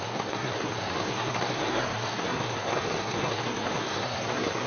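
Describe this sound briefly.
Heavy rain falling steadily.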